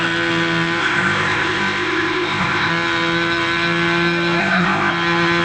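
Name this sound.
model engine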